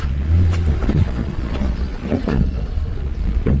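Several knocks and bumps as people climb into the back seat of a car through its rear door, over a low steady rumble. The loudest knock comes about two and a half seconds in.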